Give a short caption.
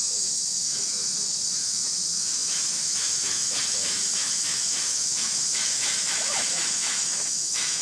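Steady, high-pitched insect chorus.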